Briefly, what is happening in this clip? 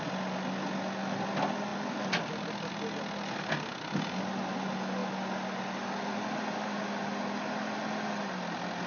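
Diesel engine of an L&T Case backhoe loader running steadily, its pitch stepping slightly up and down as the backhoe arm digs. A few sharp clunks of the bucket striking broken brick and soil are heard over it.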